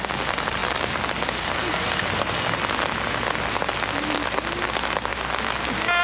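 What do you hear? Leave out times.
Steady rain falling, an even hiss.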